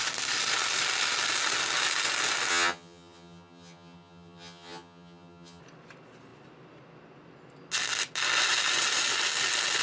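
Stick-welding arc from a 3/32 6011 rod at around 85 amps, welding a bolt onto a broken-off bolt stub to extract it. The arc runs twice: about three seconds at the start, then after a pause of about five seconds for about four seconds more, breaking off for an instant just after it strikes.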